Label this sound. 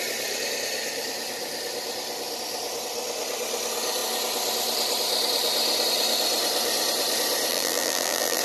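saw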